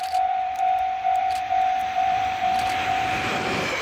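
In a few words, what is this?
crossing bell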